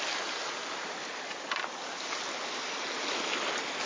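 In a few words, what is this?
sea surf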